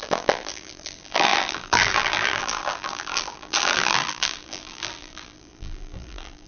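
Guacamole container being opened and handled: a sharp crack about a second in, then two spells of crackling, rustling packaging.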